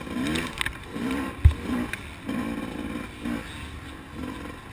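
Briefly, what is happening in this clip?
Motocross bike engine on a 250-class race bike, revving up and falling back again and again as the rider works the throttle around the track, heard from a helmet-mounted camera.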